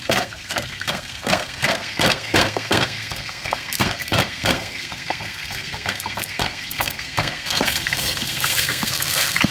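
Wooden pestle pounding chili, sugar and salt in a clay mortar, about two to three strikes a second, stopping about four and a half seconds in. A steady hiss rises near the end.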